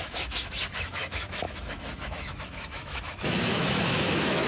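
Fast rhythmic rubbing strokes, about six a second. About three and a half seconds in, a pressure-washer jet starts: a loud, steady hiss of water blasting against a car wheel and tyre.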